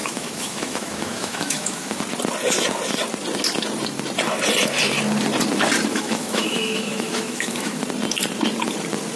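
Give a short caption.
A person chewing and biting a rice and chana dal pancake close to the microphone, with scattered small clicks and crunches.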